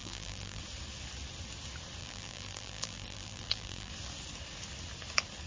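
Cheeseburger patties frying on top of a propane heater: a faint steady sizzle with a few small pops.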